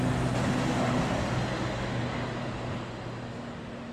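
ATR twin-turboprop airliner climbing out after takeoff: a steady low propeller drone over a broad rushing engine noise, fading away from about one and a half seconds in as the aircraft climbs off.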